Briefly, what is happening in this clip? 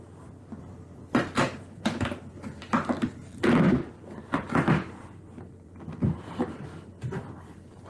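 A cardboard shipping box being unpacked by hand: a string of knocks, thumps and crinkles as packaging and items are handled.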